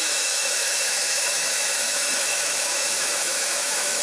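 Steady hiss of steam escaping from a standing steam locomotive around its cylinder.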